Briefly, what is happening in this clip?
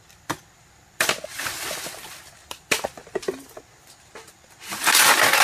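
Scattered light clicks and cracks.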